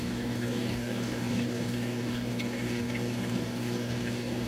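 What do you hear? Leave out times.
Aquarium pump humming steadily, with water trickling and bubbling in fine crackles over it.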